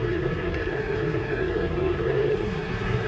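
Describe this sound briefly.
Tractor engine and mounted grass mower running steadily, heard inside the tractor cab.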